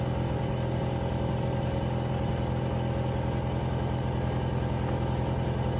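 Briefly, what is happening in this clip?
John Deere riding lawn tractor's engine idling steadily, with no revving. A few faint clicks sound over it.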